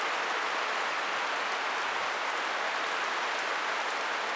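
Heavy rain falling in a steady, even hiss of downpour.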